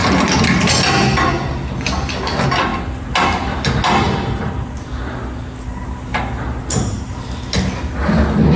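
Winch cable being pulled out by hand from a small winch, with scattered metal clinks and knocks as the chain and hook are handled.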